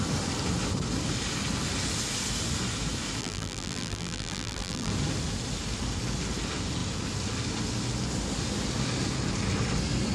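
Steady rushing noise of a car on the move, heard from inside: road and engine rumble with wind noise, unbroken and even throughout.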